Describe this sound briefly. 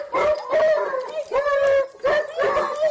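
Dogs howling and whining in excited greeting.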